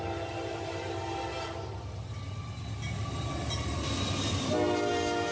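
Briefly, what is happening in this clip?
Norfolk Southern GE AC44C6M diesel locomotive passing at speed, sounding its air horn in two long blasts for the grade crossing over the steady rumble of its engine.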